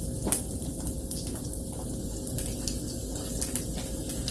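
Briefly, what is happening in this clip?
Small fish deep-frying in a wok of hot oil: a steady sizzle with scattered pops and crackles.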